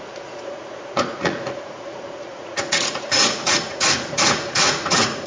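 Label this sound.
ratchet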